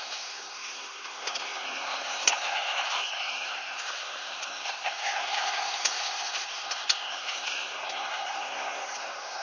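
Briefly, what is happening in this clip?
Oslo T-bane metro train running through a tunnel.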